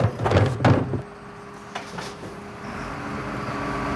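Garbage truck's rear loader at work: a run of knocks and clatter in the first second, then a steady mechanical hum from the truck that grows a little louder near the end.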